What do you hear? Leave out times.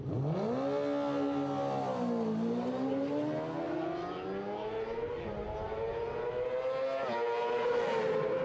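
Racing sidecar outfit's engine held at steady revs.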